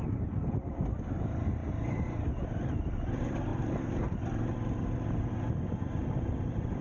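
Off-road motorcycle engine running steadily as the bike rides along a dirt forest track, heard from a camera mounted on the bike.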